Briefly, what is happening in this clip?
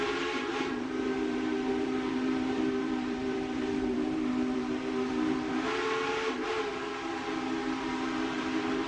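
Steam locomotive whistle blown long and continuously, several notes sounding together, its pitch shifting slightly a few times, over a steady hiss of steam.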